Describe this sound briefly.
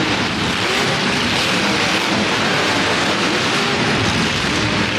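Monster truck engine revving hard.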